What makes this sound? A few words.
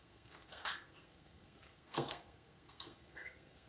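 spatula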